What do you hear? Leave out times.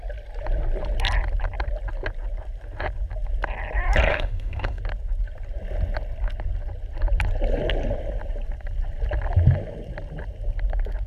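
Underwater sound heard through a camera housing: a steady low rumble of water moving past, with scattered sharp clicks and gurgling.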